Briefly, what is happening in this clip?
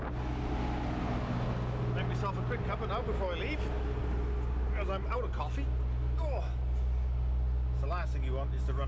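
Diesel engine idling with a steady low drone.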